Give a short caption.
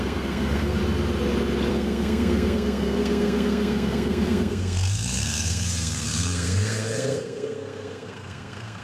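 Koenigsegg V8 supercar engines running: a steady idle.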